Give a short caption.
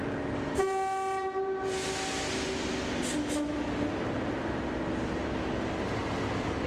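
Class 37 diesel locomotive No. 37706.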